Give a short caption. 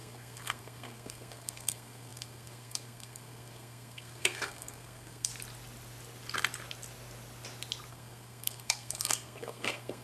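Close-miked eating: a person chewing and crunching green papaya salad, fried fish and raw greens.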